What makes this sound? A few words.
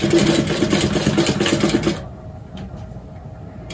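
sewing machine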